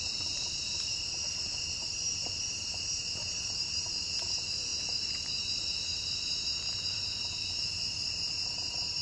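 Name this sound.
owl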